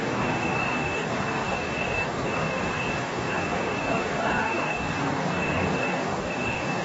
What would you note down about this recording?
[Hi-MD-recorder Sony MZ-NH900, Beyerdynamic MCE 82]